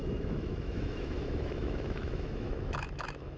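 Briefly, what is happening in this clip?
Helicopter flying low: a loud, continuous rotor and engine drone whose low tones shift in pitch as it manoeuvres. Several short clusters of crackling clicks break in.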